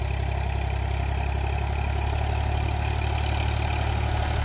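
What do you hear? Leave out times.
Eicher 548 tractor's three-cylinder diesel engine running steadily under load while driving a rotavator through the soil.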